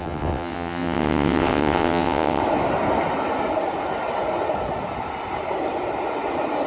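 Class 47 diesel locomotive, with its Sulzer V12 engine, passing at speed with a train of Pullman coaches, loudest about one and a half seconds in as the locomotive goes by, then the coaches rolling past on the rails. There is a sharp knock about half a second in.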